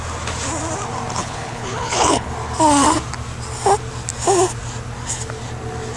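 A young infant cooing: four short vocal sounds that rise and fall in pitch, between about one and a half and four and a half seconds in, over a faint steady low hum.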